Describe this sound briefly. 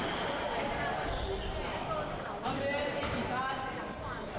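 Squash ball struck by rackets and hitting the court walls during a rally.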